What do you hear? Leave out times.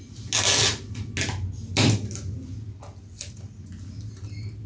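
Large sheets of pattern paper rustling and crinkling as they are rolled back and smoothed by hand.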